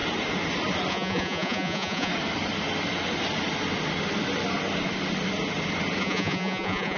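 Steady factory machinery noise with a constant high whine.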